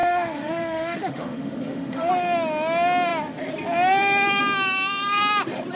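Young child crying in three long drawn-out wails, each rising and falling in pitch, the third the longest and loudest, held until near the end.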